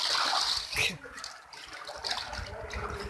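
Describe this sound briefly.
Shallow muddy water splashing and sloshing around a person wading and moving his hands through it, with faint voices.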